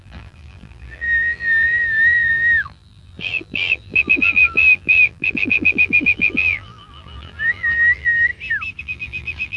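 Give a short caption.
Donkey braying in repeated cycles: long, high, steady tones alternating with rapid pulsing runs.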